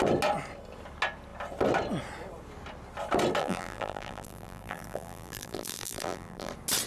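Sledgehammer blows on a heavy timber beam, three strikes about a second and a half apart, each with a short ringing after it, driving the beam into a tight notch in a post. Near the end come two sharp shots of a pneumatic framing nailer.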